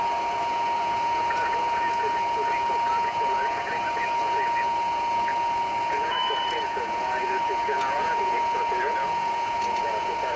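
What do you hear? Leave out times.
Flight-deck noise of a Bombardier CRJ-200 regional jet on final approach: a steady rush of airflow and engine noise.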